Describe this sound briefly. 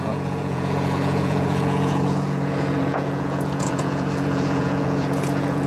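Fishing boat's engine running steadily, an even low hum.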